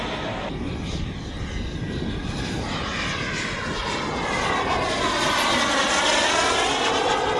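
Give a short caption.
Turbine-powered scale model F-15 jet flying by: a steady rushing jet roar whose tone sweeps up and down as the aircraft moves across the sky.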